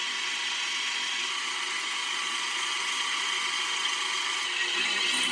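Pillar drill press running a twist bit into a snapped bolt in a cast-iron flange, drilling it out: a steady machine whine with the grinding of the cutting bit. The note shifts slightly near the end.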